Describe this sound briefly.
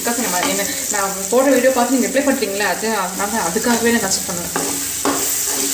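Small onions, dried red chillies and tomato sizzling in oil in an aluminium kadai, stirred and scraped around the pan with a flat spatula, with scattered clicks of the spatula against the metal.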